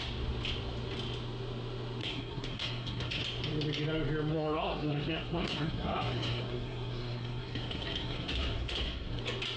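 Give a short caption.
Metal tools and parts clinking and knocking on a milling machine's table and rotary table setup, in irregular sharp taps, over a steady low hum.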